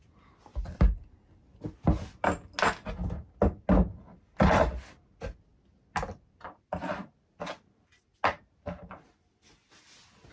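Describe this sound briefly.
Handling clatter on a workbench.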